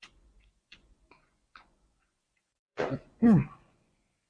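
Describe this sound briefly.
A person eating: scattered faint crisp clicks of chewing raw leafy greens and larb.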